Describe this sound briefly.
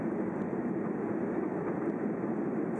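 Steady engine and airflow noise inside the cabin of an Airbus A330 climbing after takeoff, deep and even throughout.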